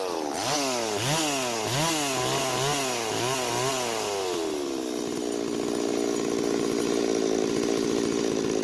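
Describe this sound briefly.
Farmertec Holzfforma G660 two-stroke chainsaw cutting through a big dry hardwood log at full throttle, its engine pitch sagging and recovering under the load.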